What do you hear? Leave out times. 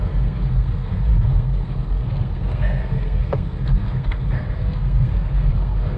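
Wind rumbling on the microphone of a camera riding on a bicycle climbing a paved road, a steady low rumble.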